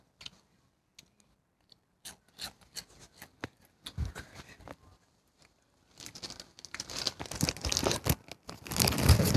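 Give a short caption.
Handling noise on a handheld camera's microphone held against the body: scattered knocks and rubs.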